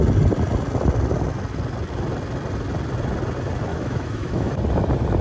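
Motorcycle running at road speed, with wind buffeting the microphone.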